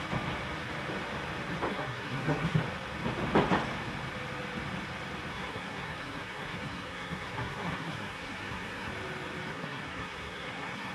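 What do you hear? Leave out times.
Cabin running sound of a JR Central 313-series electric train: a steady rumble under the loud air conditioning.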